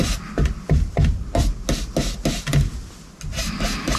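A small ink blending tool swiped in light, quick strokes across cardstock, about three rubs a second, with a brief pause about three seconds in.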